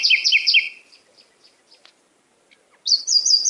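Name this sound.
bird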